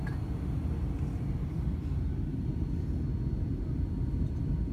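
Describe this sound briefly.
Boeing 757-200 cabin noise on approach: a loud, steady rumble of the engines and rushing air heard from inside the cabin, with a faint steady hum above it.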